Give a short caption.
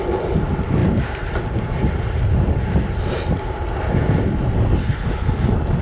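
Wind buffeting a bike-mounted camera's microphone over the rolling noise of a bicycle's tyres on an asphalt road shoulder.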